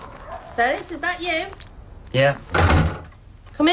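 A person's voice making short wordless sounds that rise and fall in pitch, with a thump about three seconds in.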